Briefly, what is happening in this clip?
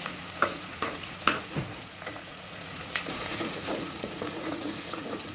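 Chopped shallots sizzling in hot oil in a clay pot, sautéing toward browning, while a spoon stirs them, scraping and knocking against the pot in scattered clicks with a couple of sharper knocks.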